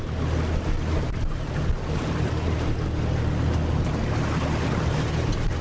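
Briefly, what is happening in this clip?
Honda 250 outboard engine running steadily with a low hum, under a constant rushing of wind and choppy water.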